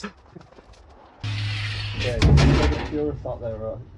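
A cordless angle grinder runs for about a second with a steady hum and hiss. It is followed by a single loud bang, the loudest sound, and then a man's voice.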